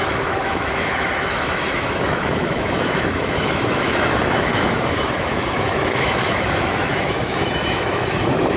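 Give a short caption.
Jet airliner's engines making a steady rushing noise as it comes down onto the runway and rolls out.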